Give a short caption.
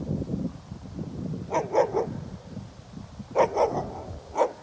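Dog barking in short quick barks.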